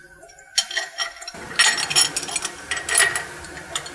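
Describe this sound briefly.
Steel bolts and spacers being handled and fitted by hand at an engine's water pump while an idler bracket goes on.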